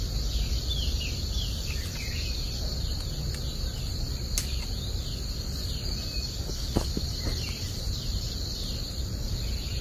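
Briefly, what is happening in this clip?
Insects droning steadily in a high pitch, with scattered short chirping calls, a few faint clicks and a low steady background noise.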